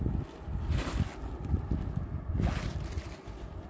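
Rustling of saree fabric being handled and moved about, in two swells about a second in and near three seconds, over low handling bumps and rumble on the phone's microphone.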